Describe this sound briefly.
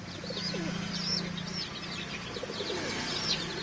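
Jacobin pigeons cooing.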